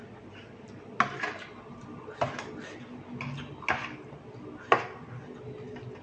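Metal fork and spoon clinking against a bowl while rice noodles are stirred through curry: sharp clicks, about one a second.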